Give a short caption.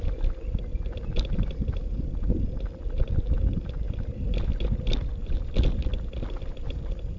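Wind rushing over the microphone and an Element Pikes folding bike rattling and jolting over a rough dirt track, with frequent small knocks throughout.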